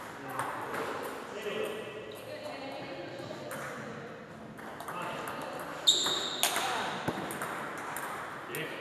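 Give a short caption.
Table tennis rally: the ball clicking off the paddles and the table in quick back-and-forth strokes, with a few sharper, louder hits.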